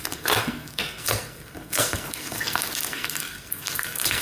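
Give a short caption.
Hands squeezing, kneading and poking a large mass of glossy slime mixed with foam beads and glitter, giving a dense, irregular run of crackling pops and squelches.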